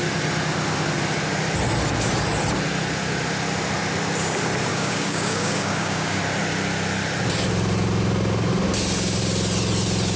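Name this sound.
engine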